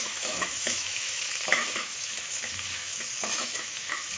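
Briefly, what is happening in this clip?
Sliced onions sizzling in hot oil in an aluminium pressure cooker, stirred with irregular scrapes and knocks against the metal pot.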